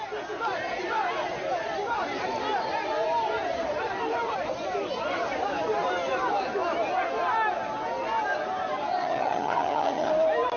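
A large crowd of ultras supporters chanting and shouting together, many voices overlapping continuously.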